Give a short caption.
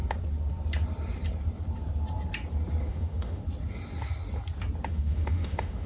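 Scattered small clicks and rubbing as hands fit and press parts onto the base of a car's gear shift lever, over a steady low hum.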